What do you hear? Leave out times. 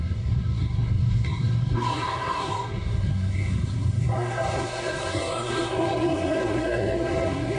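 BNSF freight train's diesel locomotive horn sounding three blasts.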